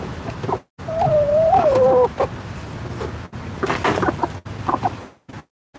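Chickens clucking: one long, wavering call about a second in, then a run of short clucks. The sound cuts out briefly a couple of times.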